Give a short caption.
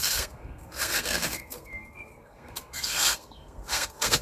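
A run of short scuffing, pressing sounds, several in quick pairs, as plastic pins are pushed by hand into the mushroom-head fixings of external wall insulation boards. Birds chirp faintly in the background.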